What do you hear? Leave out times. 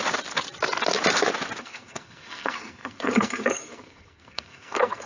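Footsteps crunching through snow.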